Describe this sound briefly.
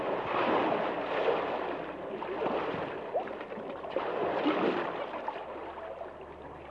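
Hippos in water: uneven sloshing and gurgling.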